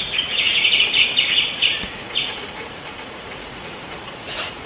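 A bird's rapid trill of quickly repeated high notes lasting about two and a half seconds, then a single short call about four and a half seconds in.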